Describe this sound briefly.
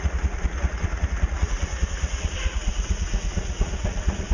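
Steam traction engine running, its exhaust beating in a fast, even rhythm.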